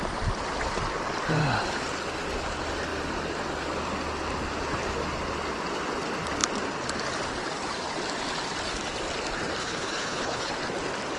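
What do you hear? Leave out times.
Steady rush of a shallow creek running over rocks.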